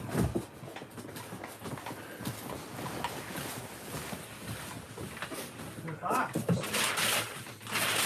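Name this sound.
voices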